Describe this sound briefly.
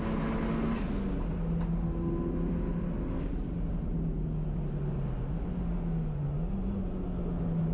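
Mitsubishi Lancer Evolution's turbocharged four-cylinder engine, heard inside a stripped, caged cabin, revving hard and falling back at each gear change, with a short sharp hiss at several of the shifts.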